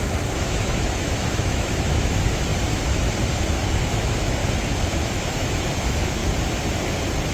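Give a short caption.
Steady rushing outdoor noise: wind on the microphone, with an uneven low rumble under an even hiss.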